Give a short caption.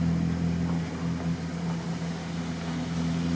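An engine running steadily, giving a low, even hum that holds through the whole stretch.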